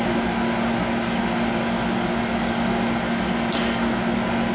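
Steady machine hum with an even hiss, holding constant throughout, with one small tick about three and a half seconds in.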